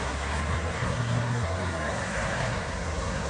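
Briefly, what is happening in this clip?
A convoy of Trabant cars driving past one after another, their small engines running and shifting in pitch as each car goes by, with a few louder passes.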